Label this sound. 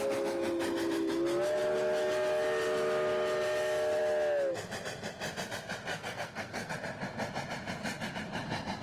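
steam train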